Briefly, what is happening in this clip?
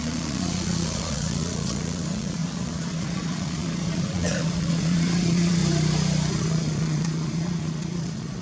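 A motor vehicle's engine passing by.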